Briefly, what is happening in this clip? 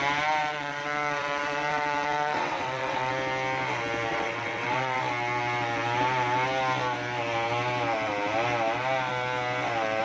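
Large two-stroke chainsaw (a New West 070 with a 36-inch Stihl bar) ripping lengthwise through a coconut log, running at full throttle.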